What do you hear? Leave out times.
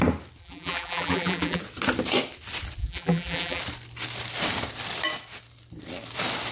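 A few light clicks.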